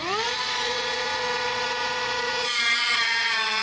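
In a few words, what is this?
electric planer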